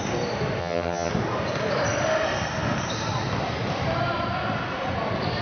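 Voices of players and spectators chattering, echoing in a large gymnasium, with a basketball bouncing on the hardwood court.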